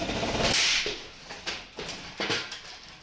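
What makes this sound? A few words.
window frame fitting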